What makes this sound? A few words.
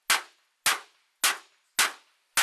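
hammer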